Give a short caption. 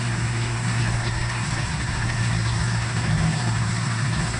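Engine running steadily at a low, even hum.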